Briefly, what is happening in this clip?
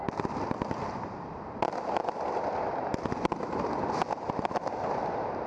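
Aerial fireworks bursting in quick succession.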